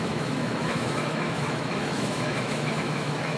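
Steady hair-salon background noise with faint voices, and a brief sharp sound just before the end.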